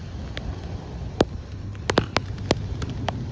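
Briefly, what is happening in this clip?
Mute swans dabbling at the water surface with their bills, making sharp, irregular clicks and small wet snaps.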